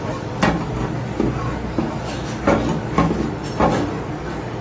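Plastic ladle stirring milk into a ghee-and-flour roux in a pan, tapping and scraping against the pan's sides in several irregular clicks over a faint hiss.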